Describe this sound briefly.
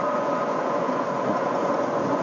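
Steady road and tyre noise inside the cabin of a 2024 Toyota RAV4 cruising at freeway speed: a constant drone with a faint steady hum running through it.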